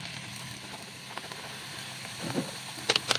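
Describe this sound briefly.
Fried rice sizzling in a metal wok, with a metal spatula scraping and clacking against the pan in irregular runs as the rice is stir-fried.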